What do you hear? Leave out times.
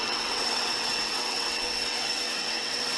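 Portland 1750 electric pressure washer running steadily under load, its motor and pump giving a steady high whine over the hiss of the water jet spraying against a car door.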